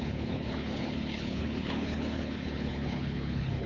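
Small motorbike engine running steadily under the riders, with wind rushing over the microphone; the engine note drops near the end.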